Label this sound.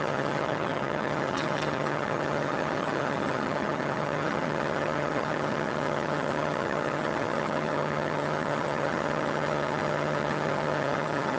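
truck engine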